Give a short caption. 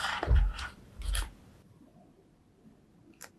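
A Xiaomi Mi 9T phone and its cardboard box being handled.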